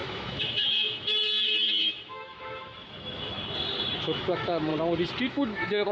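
Street traffic, with a vehicle horn sounding one held note for about a second and a half near the start. A voice talks in the second half.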